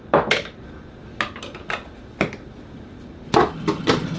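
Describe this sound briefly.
Kitchen handling sounds: sharp clicks and knocks of a plastic blender jar and food containers as pesto is scraped out and packed away.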